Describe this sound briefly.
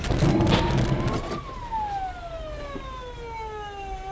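Police car siren wailing.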